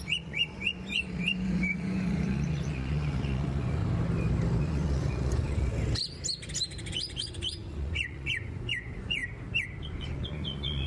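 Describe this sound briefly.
Caged greater green leafbird (cucak ijo) singing in several bouts of rapid-fire chirping notes, the fast 'tembakan' runs, over a steady low rumble.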